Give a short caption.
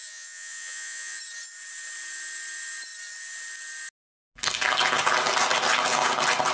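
Table saw running and crosscutting old hardwood fence palings. It starts as a fairly quiet steady whine.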